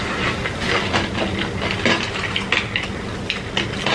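Close-miked eating: chewing and handling of fast food, heard as irregular small clicks and smacks.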